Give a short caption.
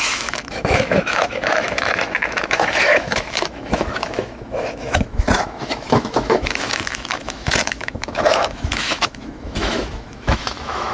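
Trading-card packs being torn open and their wrappers crinkled and handled: a long run of irregular crackling and rustling.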